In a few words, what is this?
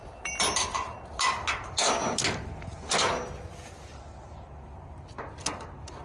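ratchet strap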